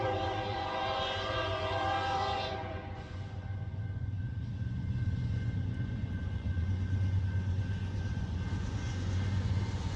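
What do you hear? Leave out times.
BNSF diesel locomotives approaching, their engines rumbling louder and louder.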